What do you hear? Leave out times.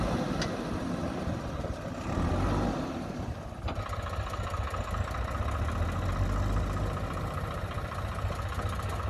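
Diesel engines of a JCB 3DX backhoe loader and a Sonalika tractor running steadily with a low rumble while the loader works.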